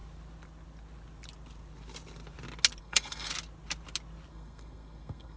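Paper food wrapper crinkling briefly about two and a half seconds in, with a sharp click at its start and a few small clicks after, over a steady low hum in the car cabin.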